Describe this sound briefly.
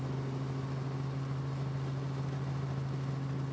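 Helicopter running on the ground, heard from inside the cabin.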